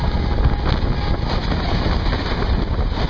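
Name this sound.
passing train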